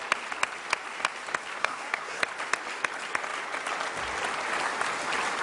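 Audience applauding. In the first half one pair of hands near the microphone claps loudly and evenly, about three times a second, over the general clapping. From about three and a half seconds in, the applause thickens and grows louder.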